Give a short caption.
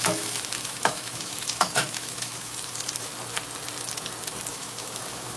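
Chopped onions and cumin seeds sizzling in hot oil in a wok.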